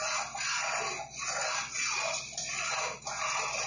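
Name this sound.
spoon in pot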